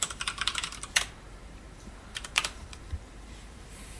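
Typing on a computer keyboard while logging on to a remote server: a quick run of keystrokes over the first second, ending in one harder key press, then a few more keystrokes about two and a half seconds in.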